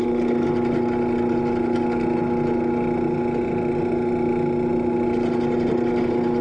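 Benchtop drill press motor running with a steady hum while its bit bores into a wooden block.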